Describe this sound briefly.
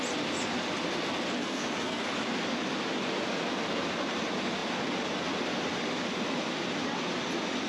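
Steady rumbling ambience of a large warehouse store.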